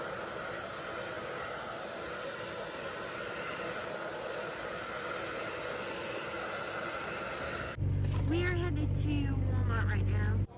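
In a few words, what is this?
hair dryer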